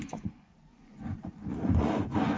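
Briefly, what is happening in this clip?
Tapered-plug seacock being worked rapidly open and closed by its handle, the plug rubbing and rasping in its body in quick repeated strokes.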